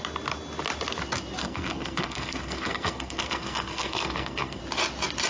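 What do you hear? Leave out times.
Dry gim (laver seaweed) sheets and clear plastic wrap crackling and crinkling as they are handled, in irregular runs of quick, sharp clicks.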